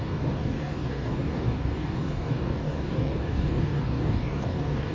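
Steady flight-deck noise of a Boeing 767 on final approach: an even rush of air with a low, steady hum beneath it.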